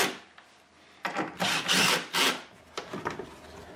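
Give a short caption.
A plastic car taillight housing being pushed back into its opening in the body.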